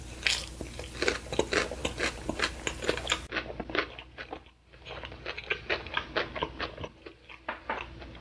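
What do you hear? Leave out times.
Close-miked chewing of food with many small crisp crunches and mouth clicks, starting on crunchy pickled radish.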